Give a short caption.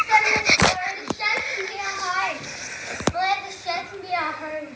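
Young girls' high voices squealing, calling out and laughing while playing, without clear words.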